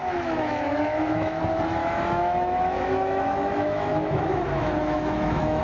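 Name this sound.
race car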